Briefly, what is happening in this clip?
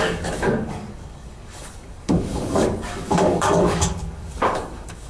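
A cargo ratchet strap being taken down from a truck cab, its metal hook and ratchet buckle clunking and rattling against the sheet-metal cab in an irregular series of separate knocks.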